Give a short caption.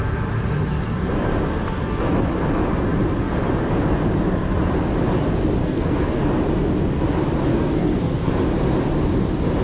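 Traffic on a rain-soaked city street: a steady wash of vehicle and wet-road noise.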